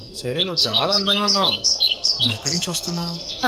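Small birds chirping in a quick run of short, high calls for about two seconds, alongside a man's drawn-out voice.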